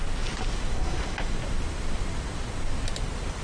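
A few faint computer mouse clicks: a single click about a second in and a quick pair about two and a half seconds in, over low background hiss.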